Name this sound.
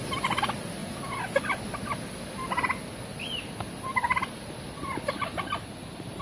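turkey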